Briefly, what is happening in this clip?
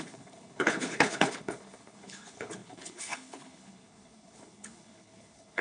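Short clattering knocks and taps from a carved wooden pastry stamp and a plastic dough scraper handled on a tabletop, in four brief bursts.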